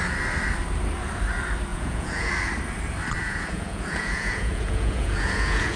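A bird calling over and over, about one call a second, with one sharp click a little past the middle.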